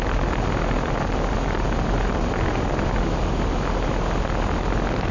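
Bryant Preferred Series heat pump's outdoor condenser fan running: a loud, steady rush of air with a deep rumble from the discharge air buffeting the microphone over the top grille.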